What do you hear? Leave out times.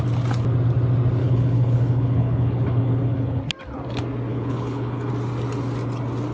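Steady low hum of a refrigerated drink cooler's motor running with the door open, with a few clinks and knocks as a tray is pushed onto a shelf.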